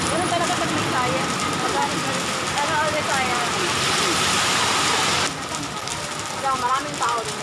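Rain falling steadily on wet pavement, with faint voices under it; the rain noise drops off suddenly about five and a half seconds in.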